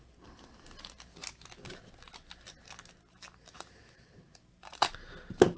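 Foil wrapper of a trading-card pack crinkling and tearing as it is opened by hand: faint scattered crackles, then two sharper crackles near the end.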